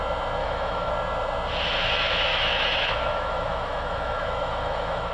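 Lionel Shay model locomotive's onboard sound system playing a steady steam hiss through its speaker, with a louder burst of hiss about one and a half seconds in that lasts just over a second.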